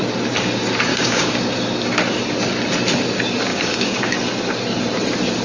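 Kittens at play: scattered light taps, clicks and scratches of paws and claws on cardboard scratchers and a tile floor, over a steady low room hum.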